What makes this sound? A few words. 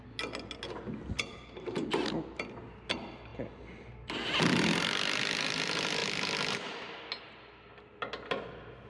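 impact wrench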